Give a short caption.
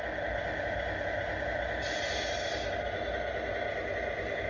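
Tamiya 1/14 Freightliner Cascadia Evolution RC truck's sound unit playing a steady truck-engine sound.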